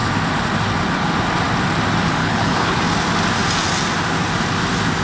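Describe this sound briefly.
Heavy harvest machinery running steadily: a continuous diesel engine drone with a faint high whine over it.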